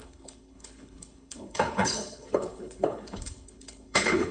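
A metal spoon clinking and scraping against a stainless steel mixing bowl as batter is stirred, in a string of separate clinks with one loud ringing clank about halfway through. Near the end, a pan lid clatters onto a frying pan.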